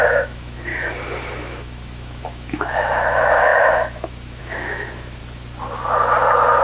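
A woman breathing hard through the mouth during exercise: three long, loud breaths with shorter, fainter breaths between them. A few faint ticks can also be heard.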